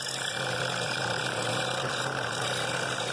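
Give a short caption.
Scroll saw running with its blade cutting through a walnut bowl ring: a steady low buzz with the rasp of the cut.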